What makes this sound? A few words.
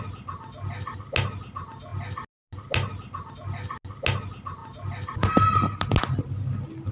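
plastic toy parts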